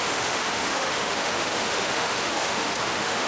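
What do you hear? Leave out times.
Steady rush of a mountain creek cascading over rocks.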